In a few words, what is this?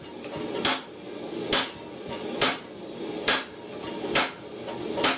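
hammer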